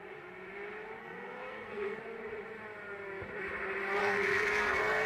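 Race car engine approaching at speed, revving up and down through the gears. It grows much louder about three and a half seconds in as the car nears.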